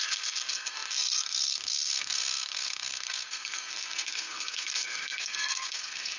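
A spoon stirring flour into dry, crumbly cake dough in a plastic bowl, scraping with rapid small clicks, then about halfway through hands rubbing and squeezing the crumbly dough with softer crackles.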